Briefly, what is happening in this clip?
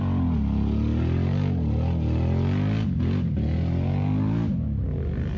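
ATV engines revving up and down as the quads are driven through mud, the pitch rising and falling again and again.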